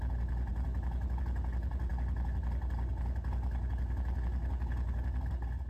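2006 Mustang GT's three-valve 4.6-litre V8, with a Whipple supercharger and Detroit rocker camshafts, idling steadily, heard close up at the exhaust tip.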